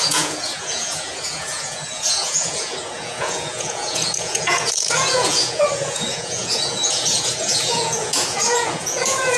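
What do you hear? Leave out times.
Close handling noise of a full-face motorcycle helmet being pulled on and its chin strap fastened: rustling against the microphone with several sharp clicks.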